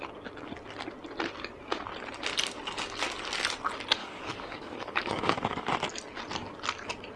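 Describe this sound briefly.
Close-up crunching and chewing of a deep-fried Vietnamese spring roll (chả giò).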